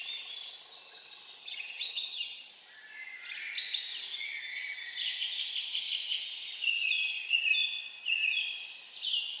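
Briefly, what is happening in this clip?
Songbirds singing.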